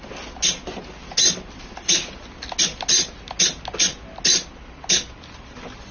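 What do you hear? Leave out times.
Hobby servo motors driving a robot leg's joints, whirring in short rasping bursts as the leg steps back and forth.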